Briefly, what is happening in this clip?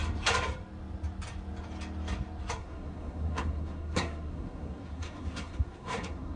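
A motor drones steadily throughout.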